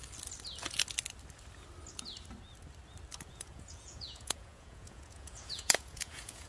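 Small wood campfire crackling, with scattered sharp pops, the loudest about a second in and near the end. A bird gives short descending chirps and small high notes over it.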